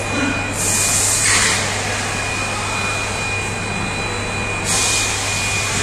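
Automatic fabric spreading machine running: a steady motor hum with a thin high whine, and two stretches of louder hissing, about a second in and again near the end.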